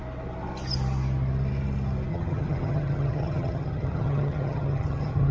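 A 4x4's engine and road noise heard from inside the cab while driving, a steady low drone. About half a second in there is a brief sharp hiss, and near the end a heavy low thump.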